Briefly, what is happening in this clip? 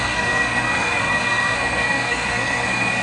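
Millport Model 618 surface grinder running, its 1 HP spindle motor and 7-inch wheel giving a steady high whine.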